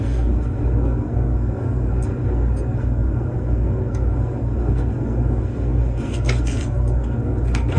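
Hands dredging chicken tenders in a dish of dry crumb coating: a faint gritty rustle of the crumbs, with a cluster of light scratchy clicks about five and a half to seven and a half seconds in, over a steady low hum.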